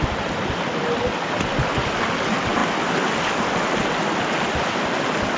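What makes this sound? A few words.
river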